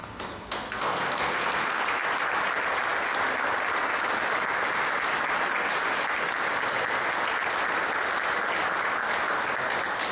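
Audience applauding. The applause swells up about half a second in, holds steady, and dies away near the end.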